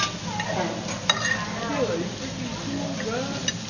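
Chicken, steak and shrimp sizzling on a steel teppanyaki griddle, with two sharp metal clicks of the chef's spatula and lid against the griddle, one just after the start and one about a second in.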